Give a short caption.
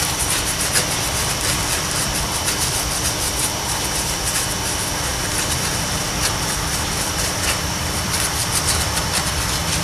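Paintbrush dabbing and scrubbing paint into cast rock molds, heard as faint irregular scratchy ticks over a steady hum.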